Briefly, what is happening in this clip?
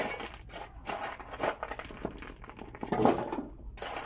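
Shovel scraping into a pile of crushed stone and tipping loads into a wheelbarrow, the stones clattering and grinding over and over.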